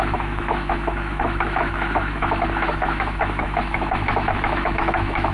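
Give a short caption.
Hooves of a troop of horses clattering on a paved street: many quick, irregular clicks, over the steady low hum of an old optical soundtrack.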